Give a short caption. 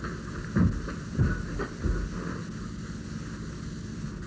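A steady low drone.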